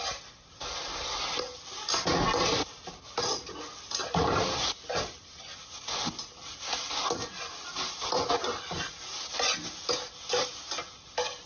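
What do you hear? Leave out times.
A slotted metal spatula scraping and turning diced chicken and red onion around a metal frying pan in irregular strokes, with a light sizzle from the oil underneath.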